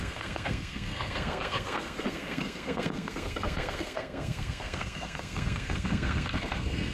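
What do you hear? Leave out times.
Mountain bike descending a dirt trail at speed: a steady rush of tyres on dirt and wind over the microphone, with frequent knocks and rattles from the bike over bumps.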